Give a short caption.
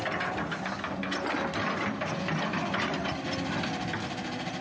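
Kobelco SK200 hydraulic excavator working under load, its diesel engine running steadily with the pitch rising and falling as it digs. The bucket scrapes through rocky soil, with repeated knocks of stones against the bucket.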